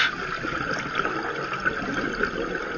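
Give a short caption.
Scuba diver breathing underwater through a regulator.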